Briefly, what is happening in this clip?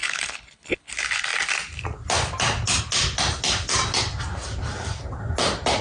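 Pomegranate being broken open by hand: the peel tears and crackles, and seeds snap loose into a bowl in quick runs of sharp clicks.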